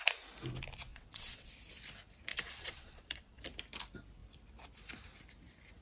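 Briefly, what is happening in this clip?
Foil wrapper of a Pokémon card booster pack being torn open and crinkled.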